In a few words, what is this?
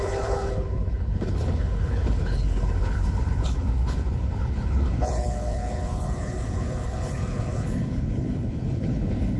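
freight train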